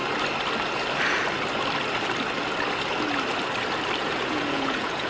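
Jacuzzi whirlpool water churning steadily.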